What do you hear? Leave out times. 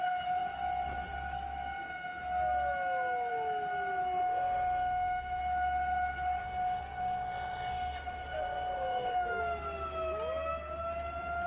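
Fire truck sirens sounding continuously.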